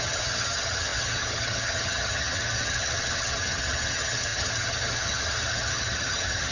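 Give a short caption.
Ghee sizzling on a hot tawa under a paratha.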